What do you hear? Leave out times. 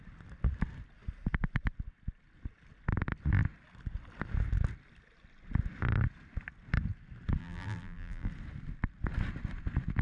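Rough river water rushing and sloshing against a kayak's hull as it runs a riffle, with many sharp splashes and knocks from paddle strokes.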